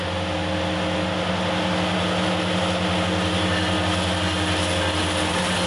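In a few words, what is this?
freight train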